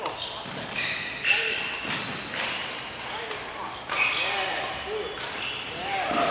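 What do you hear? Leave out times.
Badminton rackets striking shuttlecocks back and forth in a fast defensive drill.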